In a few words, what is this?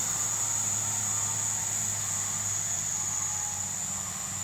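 truck engine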